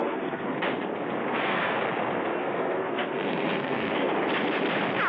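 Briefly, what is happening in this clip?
Sustained battle gunfire.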